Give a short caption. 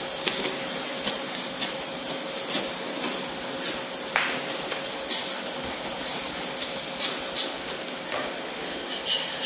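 Hands pressing, folding and patting soft risen yeast dough on a floured countertop: quiet, irregular rubbing and light taps over a faint steady hum.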